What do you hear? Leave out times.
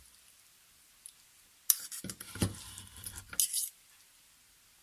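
Kitchen knife and fork cutting and pulling apart boiled meat on a wooden cutting board: irregular soft knocks and scrapes.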